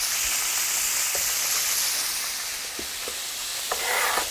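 Food frying in hot oil: a steady sizzle, fullest over the first couple of seconds and then easing. A few light clicks and a short scraping rustle about four seconds in.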